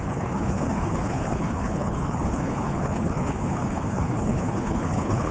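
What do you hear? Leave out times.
Model airplane motor and propeller heard from a camera on the plane.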